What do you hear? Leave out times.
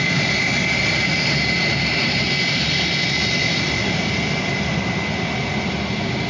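Airbus A320-family jet airliner's twin jet engines running as it rolls along the runway: a steady high whine over a rushing roar.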